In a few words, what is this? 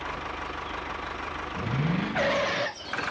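tractor engine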